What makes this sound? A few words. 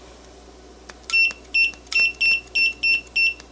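clamp meter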